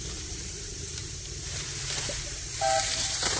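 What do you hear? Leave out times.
Dry upland rice stalks and panicles rustling as they are gathered and plucked by hand, with a few sharp clicks and a steady low hum underneath.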